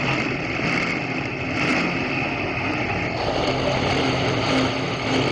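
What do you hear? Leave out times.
Race car engine heard from inside the cockpit, running under load on a dirt track.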